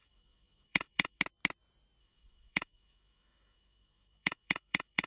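Computer mouse clicking: sharp single clicks in small groups. One click, then four in quick succession about a second in, one more near the middle, and a run of five near the end.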